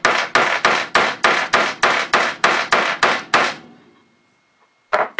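Rubber mallet striking the top of an 18 mm steel hand hole punch, about thirteen quick blows at roughly three a second, each with a short metallic ring, then two more blows near the end: the punch being driven through faux leather on a poly board. Larger punches like this one take many more blows than the small sizes.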